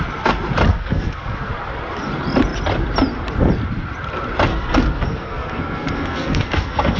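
A 15-inch-gauge train running along the line: a steady low rumble of wheels on rail, broken by frequent irregular knocks and rattles.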